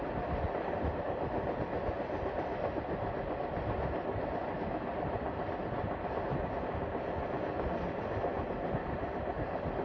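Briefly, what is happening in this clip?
Excursion train behind Canadian Pacific 4-6-2 steam locomotive No. 1201 rolling steadily along the track, with a continuous rumble and clatter of wheels on rail.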